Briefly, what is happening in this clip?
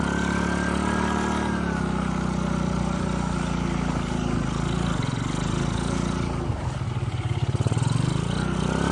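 Motorcycle engine running under load on a muddy track, its pitch rising and falling as the throttle is worked.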